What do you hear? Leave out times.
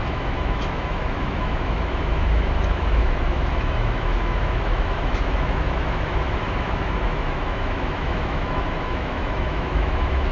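Steady background noise of a large indoor hall: a low, uneven rumble with hiss and a faint steady whine, broken only by a few faint ticks.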